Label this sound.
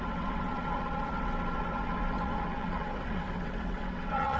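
tractor engine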